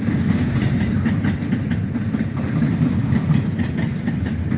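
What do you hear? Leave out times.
Freight train of double-stack intermodal well cars rolling past at steady speed: a continuous low rumble of steel wheels on rail with clickety-clack over the rail joints.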